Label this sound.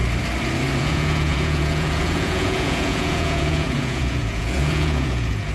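combine engine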